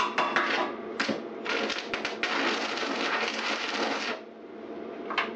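Stick-welding arc crackling in a quick series of short tacks, then a steady crackling run of about two and a half seconds that cuts off, and one more brief strike near the end. The welder is tacking over and over to fill a burned-through hole in thin metal.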